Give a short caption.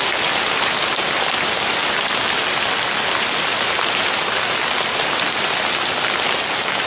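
Steady rain.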